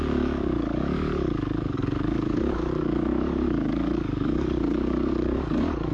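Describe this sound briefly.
Dirt bike engine running hard on a rough uphill climb, its revs rising and falling constantly as the throttle is worked.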